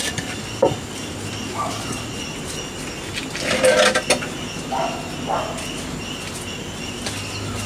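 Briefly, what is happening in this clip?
Insects chirring steadily in the background, with a few faint knocks and rustles.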